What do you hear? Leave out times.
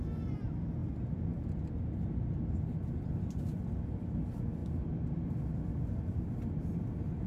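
Steady low rumble inside the cabin of an Airbus A380 climbing after takeoff: engine and airflow noise heard from a window seat over the wing.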